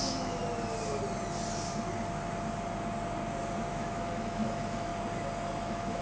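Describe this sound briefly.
Deckel Maho DMC 60 U machining centre running with coolant spraying in the work area: a steady hiss and hum with a constant whine.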